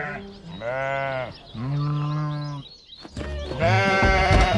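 Sheep bleating: three long bleats one after another, the last one the loudest.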